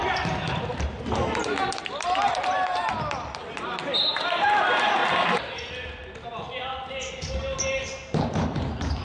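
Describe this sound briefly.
Futsal ball being kicked and bouncing on a hard sports-hall floor.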